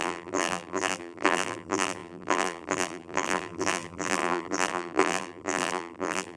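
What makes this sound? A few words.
sewing machine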